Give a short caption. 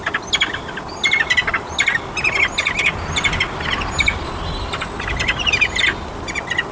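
Peregrine falcon chick giving high, short begging chirps in rapid bursts while being fed.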